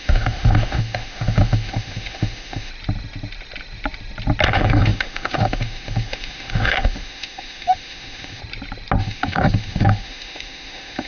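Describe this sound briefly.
Underwater sound heard through a camera housing: irregular sharp clicks and knocks over low, rumbling water movement.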